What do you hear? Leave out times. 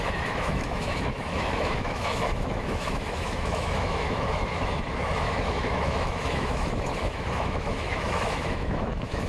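The 22644 Patna–Ernakulam Superfast Express passing at speed a few metres away: a loud, steady rush of coaches with wheels clattering over the rail joints.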